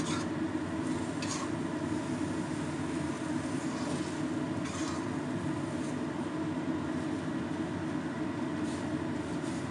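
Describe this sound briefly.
Metal spatula scraping and knocking against a wok while stir-frying rice vermicelli, in scattered strokes, over a steady low mechanical hum.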